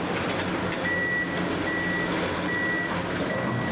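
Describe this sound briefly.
Diesel excavators and other heavy machinery working in a rock-and-dirt excavation pit, engines running steadily.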